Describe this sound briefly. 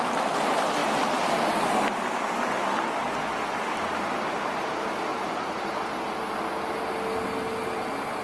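Street traffic: a steady rush of passing cars.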